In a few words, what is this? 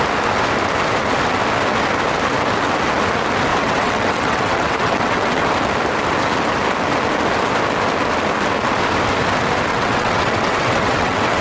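rain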